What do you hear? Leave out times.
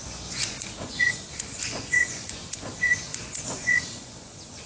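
Piezo buzzer of an X-Link 900L car alarm sounding its parking-location alert.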